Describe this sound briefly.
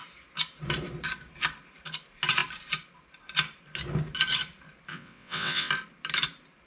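Small steel wrench working the housing bolts of a K24 turbocharger during reassembly.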